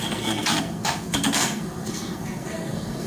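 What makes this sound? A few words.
kitchen handling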